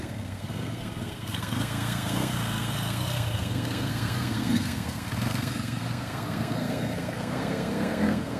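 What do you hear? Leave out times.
Enduro motorcycle engines running and revving as the bikes ride through a shallow river.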